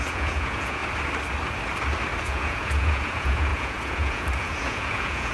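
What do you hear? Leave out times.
Steady hiss.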